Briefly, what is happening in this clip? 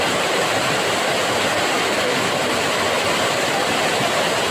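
Waterfall pouring over a rock face into a pool: a steady, even rush of falling water.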